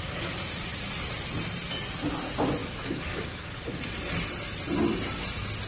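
A steady hiss of background noise, with a few faint, brief sounds about two and a half and five seconds in.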